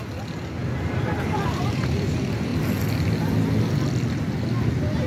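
A steady low rumble that grows a little louder after about a second, with faint voices at moments.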